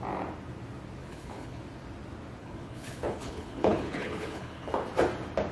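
A few short creaks and rustles from bodies shifting on a padded exercise mat under a hands-on back massage, the strongest in the second half, over a low steady hum.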